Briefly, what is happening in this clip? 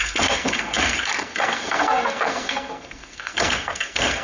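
Traditional Tai wooden treadle loom being worked.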